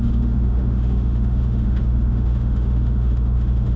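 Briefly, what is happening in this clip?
Bellanca Turbo Viking's piston engine and propeller running at low power during the landing rollout, heard from inside the cabin as a steady low drone.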